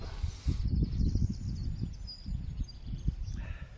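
Outdoor ambience: an uneven low rumble of wind on the microphone, with a faint, quick bird trill in the first half.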